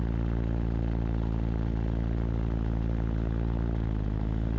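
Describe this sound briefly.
Paramotor's two-stroke engine and propeller running.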